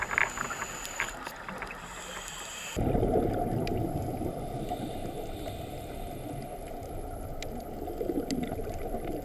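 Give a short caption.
Scuba diver's regulator breathing heard through an underwater camera housing.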